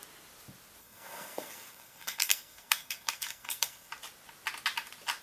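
Thin metal nail scratching and clicking in the heads of the engine's Allen screws, clearing out caked dirt so a key will seat. Quick, irregular light ticks begin about one and a half seconds in.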